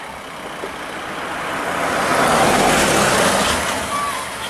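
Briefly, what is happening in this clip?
Motor vehicles driving past on a paved road.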